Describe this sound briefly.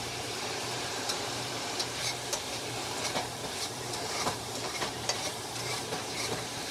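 Diced chicken sizzling as it fries in a frying pan, stirred with a utensil that scrapes and clicks against the pan a few times.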